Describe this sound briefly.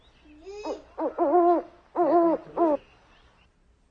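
An owl hooting.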